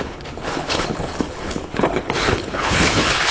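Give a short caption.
Cardboard box being handled and pulled out of a larger cardboard carton: scattered knocks and rustles.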